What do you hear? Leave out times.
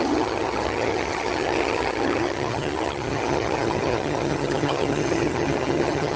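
Small waves of shallow sea water lapping and splashing close by, a steady rushing noise.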